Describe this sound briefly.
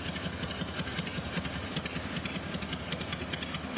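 Cloth rubbed hard and fast with a thick chrome-polish paste over a pitted chrome pipe, a steady rough scrubbing that works at iron rust showing through the chrome.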